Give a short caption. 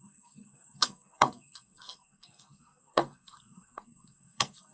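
A heavy kitchen knife chopping chicken pieces on a wooden chopping block.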